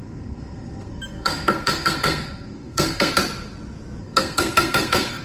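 Metal clinking from a small hand tool working the mount of a VTOL lift motor on a carbon boom while it is levelled: three quick runs of four to six sharp, ringing clinks.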